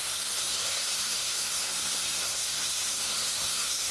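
Chicken masala in oil and spices sizzling steadily in a saucepan over a gas flame, an even hiss.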